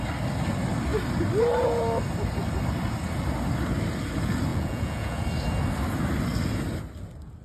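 Flamethrower firing: a loud, steady rushing blast for about seven seconds that cuts off suddenly near the end, with a brief shout about one and a half seconds in.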